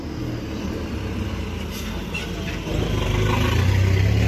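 Street traffic: a motor vehicle's engine and tyres rumbling past, growing louder from about two and a half seconds in.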